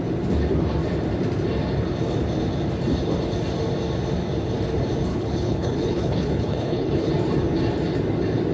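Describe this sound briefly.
Cabin running noise of a Keikyu 1000 series electric train with Siemens IGBT-VVVF traction: a steady rumble of wheels on rail.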